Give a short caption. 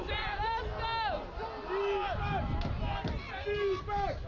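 Many voices shouting and calling over one another from the football sideline.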